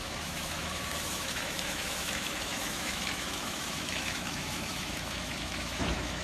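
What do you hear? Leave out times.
Classic Mini's four-cylinder engine running low and steady as the car moves slowly on wet tarmac.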